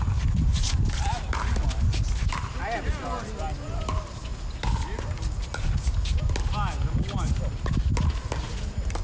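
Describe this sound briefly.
Pickleball rally: hard plastic paddles hitting a plastic pickleball, sharp pocks at irregular intervals, with voices murmuring in the background.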